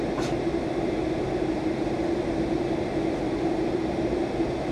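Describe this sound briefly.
Steady in-flight cabin noise of a Boeing 757-200 in descent: the even rush of airflow and engine drone.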